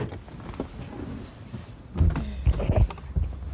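Handling noise of a nylon puffer jacket rustling against the phone inside a car, with a dull thump a little over two seconds in and a single sharp click about three seconds in.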